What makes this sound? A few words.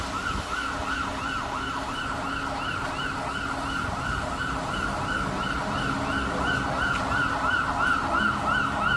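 siren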